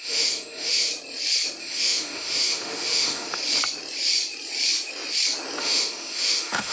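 Night insects chirping in a steady, even rhythm, a little under two pulses a second, with a sharp click near the end.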